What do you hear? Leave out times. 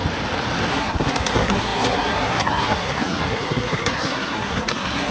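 Wind rushing over the microphone of a camera on a moving bicycle, a steady rumbling noise, with a few sharp clicks and knocks.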